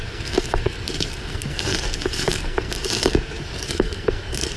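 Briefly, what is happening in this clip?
Footsteps crunching on the pine-wood floor litter.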